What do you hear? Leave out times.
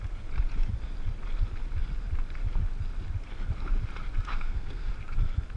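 Mountain bike ridden fast on dirt singletrack: steady low wind rumble on the camera microphone over the noise of the tyres on the trail, with scattered clicks and rattles from the bike.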